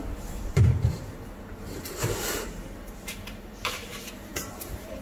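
Plastic sieve of flour being shaken and tapped by hand over a steel bowl to sift it: one sharp knock about a second in, then soft rustling and a few light taps.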